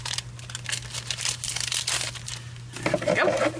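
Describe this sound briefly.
Clear plastic cellophane gift bag crinkling and rustling as it is handled and opened, in scattered bursts.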